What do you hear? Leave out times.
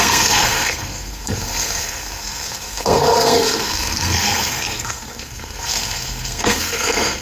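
Slotted steel spoon stirring and scraping through prawn manchurian gravy in a steel pot, with a few sharp clinks of metal on metal, over a low sizzle. Cornflour water is being stirred in to thicken the sauce.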